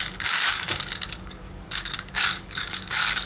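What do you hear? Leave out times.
Scattered clicks, scrapes and short rustles of small things being handled on a wooden floor.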